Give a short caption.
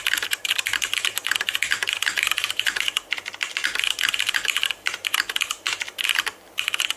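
Fast, continuous typing on a Kage SE mechanical keyboard with stock Cherry MX Hyperglide Brown tactile switches, an aluminum plate, O-ring mounting and PBT keycaps.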